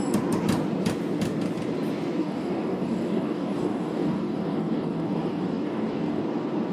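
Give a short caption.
An R188 subway train running through a tunnel station, heard from the front car as a steady low rumble.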